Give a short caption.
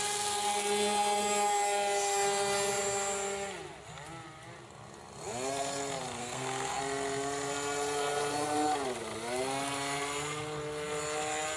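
Gas-powered RC speedboat's two-stroke engine running hard as the boat races across the water.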